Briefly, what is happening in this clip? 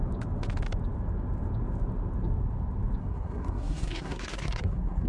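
Car driving along: a steady low rumble of engine and tyre noise.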